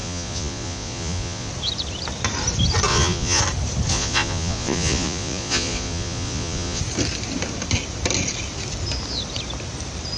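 Splashes, drips and knocks as a landing net is dipped into pond water, lifted out and handled on its pole, heard over a low rumble.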